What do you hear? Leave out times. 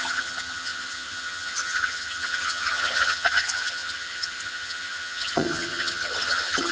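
A steep woodland waterfall cascade rushing in a loud, steady stream of white water.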